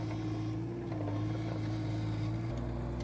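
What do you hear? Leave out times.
Mini excavator engine running steadily at working revs, its pitch sagging briefly several times and recovering as the machine takes load while digging and moving.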